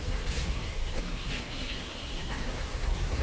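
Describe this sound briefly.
Coloured pencil scratching on paper.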